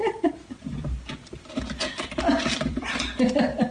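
A cat on a carpeted cat tree making faint short calls, with light clicks and scrabbling as it jumps up and clings to the perch.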